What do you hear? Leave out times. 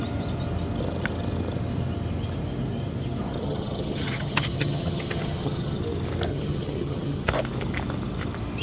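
Insects buzzing in a continuous high-pitched drone, with a low outdoor rumble underneath.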